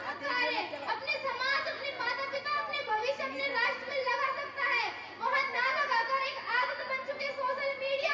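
Only speech: a girl speaking continuously into a microphone.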